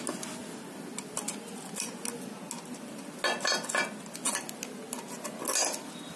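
Light metallic clicks and clinks of pliers working the threaded cap of a sewing machine stand's ball-bearing wheel hub, tightening it down over the bearing balls. A denser cluster of clinks comes about three and a half seconds in and another near the end.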